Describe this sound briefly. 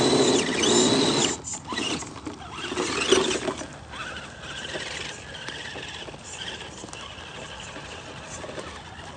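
Remo Hobby 1/10 scale RC rock crawler's electric motor and geared drivetrain whining in several short throttle bursts, the pitch climbing, holding and dropping with each one.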